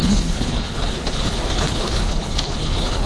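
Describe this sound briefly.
Steady low road and engine rumble inside a moving car on a rain-soaked street, with the hiss of rain on the car.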